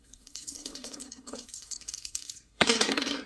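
Two small dice rattling together as they are shaken in the hand, then thrown onto a hard tabletop about three seconds in, clattering briefly before they settle.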